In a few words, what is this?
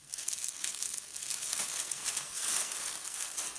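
plastic bag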